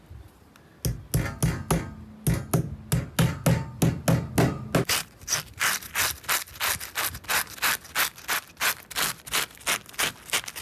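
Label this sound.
fish scaler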